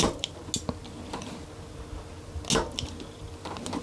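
Spring-loaded desoldering pump (solder sucker) firing twice, two sharp snaps about two and a half seconds apart, each followed by a few lighter clicks, as it sucks molten solder from a transistor's leads on a circuit board.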